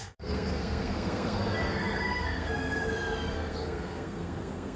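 After a brief dropout near the start, a long, drawn-out animal call over a steady low hum.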